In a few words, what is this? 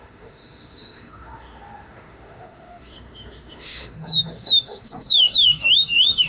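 bullfinch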